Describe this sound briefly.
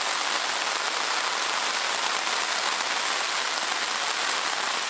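Heavy rain falling steadily on leaves, grass and a tarmac road: a dense, even hiss that holds at one level throughout.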